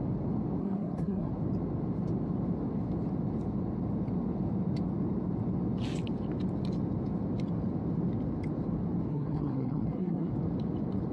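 Steady airliner cabin noise, an even drone with no change in level, with faint small clicks and a brief rustle about six seconds in.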